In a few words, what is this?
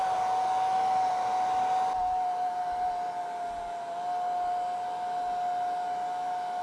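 hair dryer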